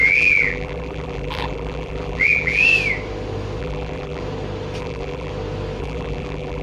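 Green monk parakeet (quaker parrot) whistling two short phrases about two and a half seconds apart; each is a brief note followed by a longer note that rises and falls. A steady low hum runs underneath.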